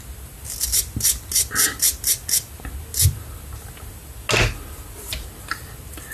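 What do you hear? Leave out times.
Small brass wire brush scrubbing a fishing reel's pinion gear clean.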